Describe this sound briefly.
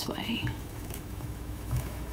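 Mostly quiet room with a faint steady hum.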